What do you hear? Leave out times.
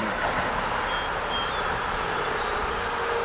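Steady outdoor hiss with scattered short, high bird chirps.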